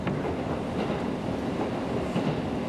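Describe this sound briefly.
Cabin noise inside a JR Kyushu KiHa 200 diesel railcar under way: a steady rumble of the running gear and wheels on the rails, with scattered sharp clicks.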